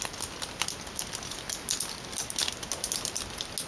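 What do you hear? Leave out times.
Plastic twisty puzzles (a Pyraminx and Rubik's-type speedcubes) being turned fast: rapid clicking and clacking of the layers in dense flurries, with a couple of short lulls.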